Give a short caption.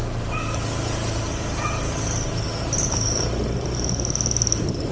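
Motorcycle engine running steadily as the bike moves from a crawl up to road speed, with a constant low drone and road and wind noise.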